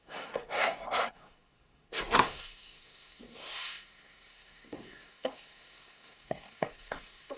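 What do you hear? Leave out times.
Wooden spatula scraping under a large spring onion pancake in a nonstick frying pan.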